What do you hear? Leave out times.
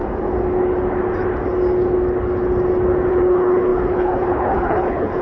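Airbus A330's twin jet engines running as the airliner rolls past.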